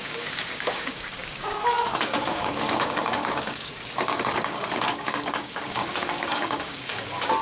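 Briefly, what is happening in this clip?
Beaten eggs sizzling in a small frying pan while being stirred and scrambled with chopsticks, which click and scrape against the pan many times.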